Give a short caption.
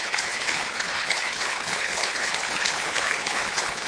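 Audience in a hall applauding with dense, steady clapping.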